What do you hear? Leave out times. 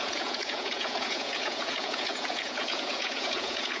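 Footsteps of a large pack of runners on an asphalt road: many shoes striking the pavement at once, a dense, steady stream of quick overlapping taps.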